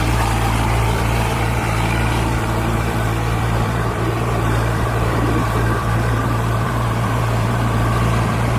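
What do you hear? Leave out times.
Tractor's diesel engine running steadily as it pulls a loaded trolley along a dirt track.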